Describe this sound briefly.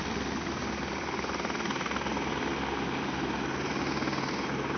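Helicopter turbine and main rotor running on the ground.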